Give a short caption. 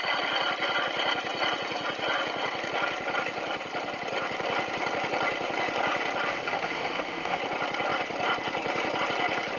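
An A.H. Patch Black Hawk corn sheller stripping ears of corn, an irregular clattering with short pauses between ears.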